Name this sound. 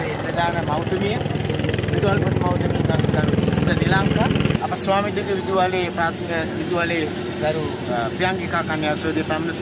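speech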